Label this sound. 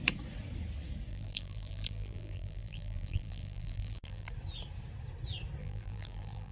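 outdoor ambience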